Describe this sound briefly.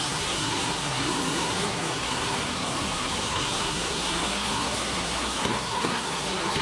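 Breaded cutlets sizzling on a flat-top griddle and food frying in a pan.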